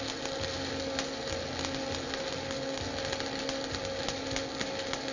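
Electric welding arc crackling and sizzling steadily as a fillet bead is laid on a T-joint, with fine irregular crackles and a steady low hum underneath.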